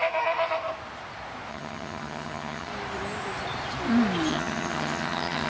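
Spectacled bear giving a loud, bleat-like cry during a squabble with another bear, which breaks off about half a second in. A steady background hiss follows, with a short wavering call about three and a half seconds in.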